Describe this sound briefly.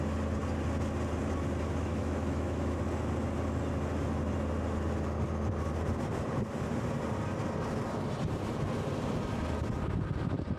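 Inside a car driving at speed alongside a moving freight train: a steady road and engine drone.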